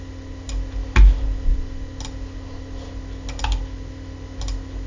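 A few faint, scattered computer mouse and keyboard clicks, with a slightly louder soft knock about a second in.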